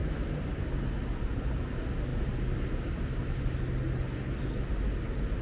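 City street ambience dominated by a steady low vehicle engine hum.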